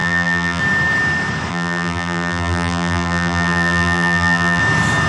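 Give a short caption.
Aircraft engine noise heard from inside the cabin: a steady low drone with a thin, steady high whine above it.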